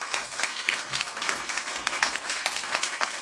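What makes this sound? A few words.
crowd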